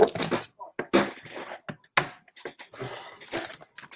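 Irregular rustling, scraping and clicks of handling noise close to a microphone, in a run of short bursts.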